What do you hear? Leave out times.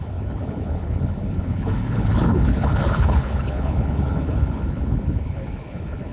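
Outdoor rumble of wind on the microphone and road traffic.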